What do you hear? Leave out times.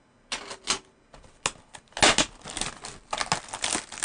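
Plastic shrink wrap being slit and torn off a cardboard trading-card box, crinkling in irregular bursts.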